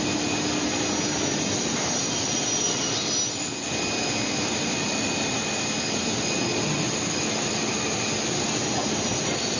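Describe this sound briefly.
Holztek Tectra 328 CNC panel saw running and sawing through a stack of wood panels.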